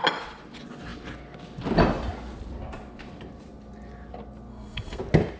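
A refrigerator door pulled open with a thump about two seconds in and shut with a sharp knock near the end, with lighter clicks of items being handled in between.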